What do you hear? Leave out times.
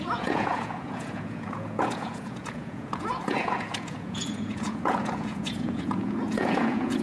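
Tennis balls struck by rackets and bouncing on a hard court during a baseline rally.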